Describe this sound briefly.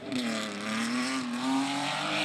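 BMW rally car engines running hard on a tarmac stage.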